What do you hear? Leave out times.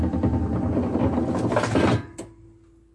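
Barbecue charcoal tray lift mechanism running as it raises the tray.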